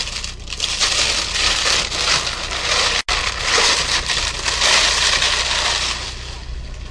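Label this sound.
shrink wrap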